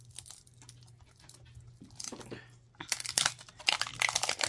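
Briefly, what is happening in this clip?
Plastic wrapper of a toy surprise ball being picked at and peeled off by hand, crinkling and tearing.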